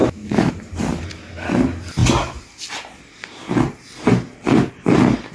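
Golden retriever puppy sniffing at a bedsheet: a run of short, irregular sniffs, with a lull about two and a half seconds in before they pick up again.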